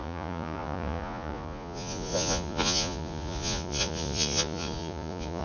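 Light clicks and rustles of small objects being handled: a cluster of short, sharp sounds starting about two seconds in, over a low steady hiss.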